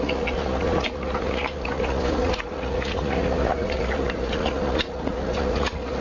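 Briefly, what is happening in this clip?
Close-miked eating sounds: chewing, and fingers mixing rice and curry on steel plates, with many small clicks and squelches. A steady hum-like tone runs underneath.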